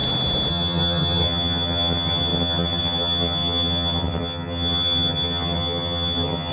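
Buzzer of a homemade transistor smoke-detector circuit sounding one steady high-pitched tone, set off by smoke reaching its MQ6 gas sensor. It comes on right at the start.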